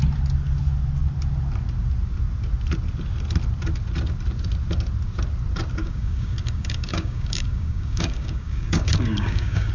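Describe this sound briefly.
Wiring being handled inside an AC condensing unit's control panel: scattered small metallic clicks and rattles as wire ends and spade connectors are worked onto the new contactor's terminals, with occasional brief rustles. A steady low rumble runs underneath.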